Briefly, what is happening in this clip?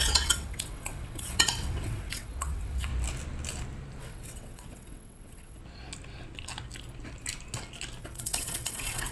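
Metal fork and spoon clinking and scraping against a plate as fish meat is picked off the bones, in irregular short clinks.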